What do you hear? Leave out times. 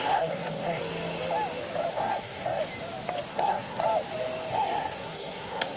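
A flock of geese honking.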